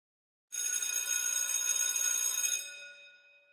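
A bell ringing, starting sharply about half a second in, holding steady for about two seconds, then fading away.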